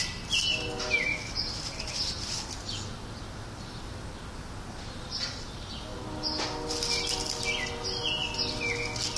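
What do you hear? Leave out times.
Small birds chirping over and over in short calls, some falling in pitch, while dry leaves rustle as a small dog noses and paws through them.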